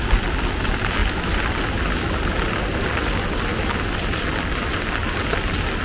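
Steady rain falling on wet paving, with a low rumble underneath and a few scattered drip ticks.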